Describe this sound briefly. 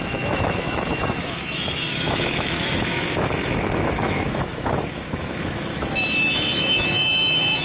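Motorcycles and other vehicles running in a crowd behind a horse-drawn racing cart, with horns sounding several times.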